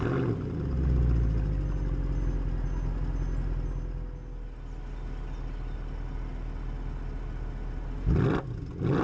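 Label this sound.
car engine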